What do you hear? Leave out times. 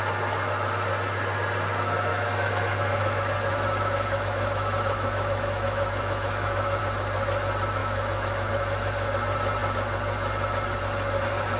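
Halifax 524 metal lathe, a heavier Atlas clone, running steadily while a tool bit takes a facing cut on a metal workpiece.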